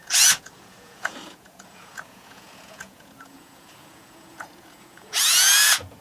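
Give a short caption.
AEG cordless drill with a thin bit drilling a small pilot hole in a circuit-breaker part, in short runs.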